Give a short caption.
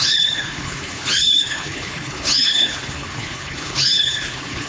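Kittens mewing.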